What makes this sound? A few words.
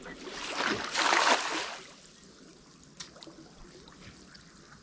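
water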